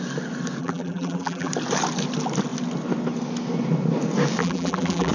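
Fishing reel being cranked with a steady whir while a hooked bass is brought in. In the last two seconds the bass splashes and thrashes in the shallow water at the bank.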